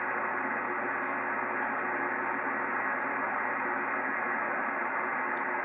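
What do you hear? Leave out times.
Amateur radio transceiver's speaker on the 6-metre band giving steady static hiss between calls. The hiss is cut off sharply above the receiver's narrow voice passband.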